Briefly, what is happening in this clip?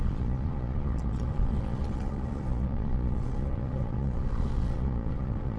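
Steady low hum of a car's running engine heard from inside the cabin, with a few faint ticks.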